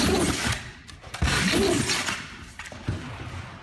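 Packing tape pulled off a handheld tape gun and pressed along the top of a cardboard box: two long tape screeches, each starting with a sharp knock, about a second and a half apart.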